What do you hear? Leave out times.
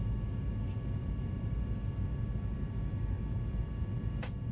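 Steady engine and airflow noise inside an airliner cabin on the descent to land.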